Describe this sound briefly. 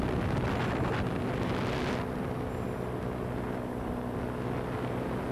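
Powered paraglider's backpack engine and propeller running steadily in flight, a constant droning hum, with wind buffeting the microphone in a few brief gusts.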